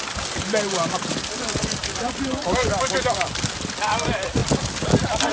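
Several people talking in the background, voices overlapping, with scattered knocks and thuds.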